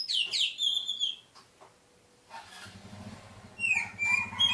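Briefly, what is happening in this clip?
Oriental magpie-robin (kacer) singing.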